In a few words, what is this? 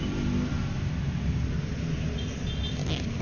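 vehicle engine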